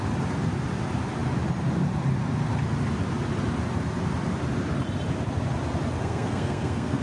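Steady road traffic noise: a constant low rumble with hiss above it, holding at an even level throughout.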